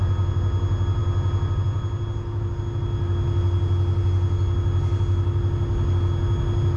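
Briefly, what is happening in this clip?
EMD SD40-3 diesel-electric locomotive running under power.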